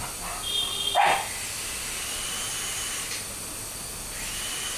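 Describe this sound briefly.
A pug barking at a small toy drone.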